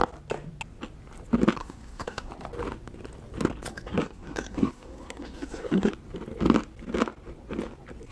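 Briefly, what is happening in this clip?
Close-miked biting and chewing of iced sugar cookies: irregular crisp crunches, one after another, with chewing in between.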